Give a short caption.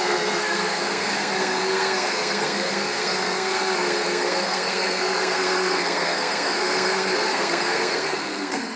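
Panasonic MC-E47 upright vacuum cleaner's 700 W motor running steadily as it is pushed back and forth over a rug, its tone wavering slightly with the strokes; the machine has been freshly serviced with a new brushroll.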